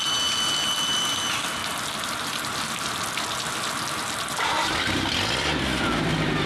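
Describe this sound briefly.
A Bayliner 192's MerCruiser 3.0-litre 135 hp sterndrive engine run out of the water on a garden-hose flush.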